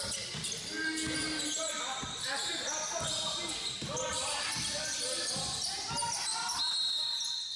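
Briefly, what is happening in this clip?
Basketball game in a large echoing hall: sneakers squeaking on the wooden court and the ball bouncing, under players' and spectators' shouts.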